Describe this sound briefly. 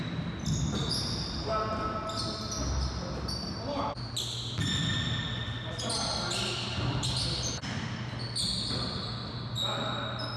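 Basketball bouncing and hitting the hardwood floor in short thuds, with high sneaker squeaks and players' voices calling out during a pickup game in a gym.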